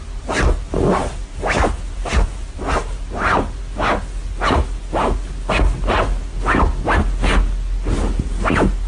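A steady series of short swishing strokes, about two a second, each briefly rising and falling.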